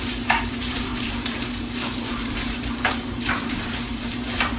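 Food sizzling in a frying pan with a steady low hum underneath, and a spatula scraping the pan four times: about half a second in, twice around three seconds, and once near the end.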